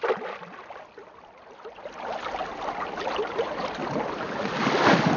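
Grizzly bear swimming, its paws sloshing and splashing the lake water, building to the loudest splash about four and a half seconds in.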